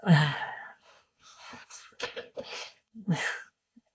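Wordless vocal noises over a video call: a loud sigh-like exclamation just after the start, then a run of short breathy sounds, each cut off into dead silence.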